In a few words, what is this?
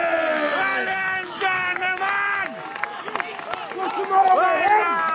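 crowd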